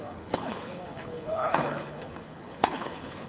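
Tennis rally: a ball struck by rackets three times, sharp hits about a second apart. A voice is heard with the second hit.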